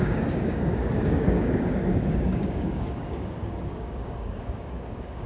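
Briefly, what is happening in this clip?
Rear of a passenger train rolling past.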